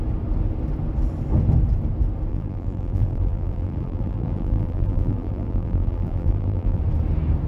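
Steady low rumble of a car's tyres and engine heard from inside the cabin while driving, swelling briefly about one and a half seconds in.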